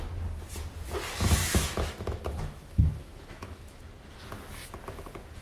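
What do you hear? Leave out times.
Light clicks and rustles from a small kitten's paws and claws moving on a wooden floor.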